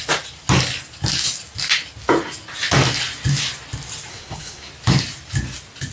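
Wooden rolling pin rolling out yeast dough on a countertop: a series of irregular soft knocks and thuds about every half second as the pin presses and bumps down, with a short pause about four seconds in.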